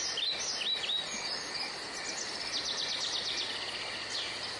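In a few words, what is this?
birds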